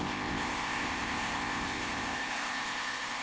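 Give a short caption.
Generac GP5500 portable generator engine running steadily, powering a stick welder.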